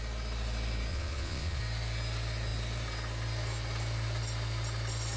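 Handheld oscillating multi-tool with a flat scraper blade running steadily as it cuts and scrapes along a seam in a fibreglass boat hull, with a constant low hum under a raspy grinding.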